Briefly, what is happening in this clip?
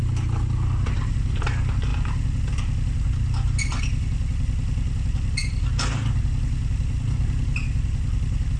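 JCB mini excavator's engine running steadily while the machine digs soil, with scattered clinks and knocks from the bucket and arm.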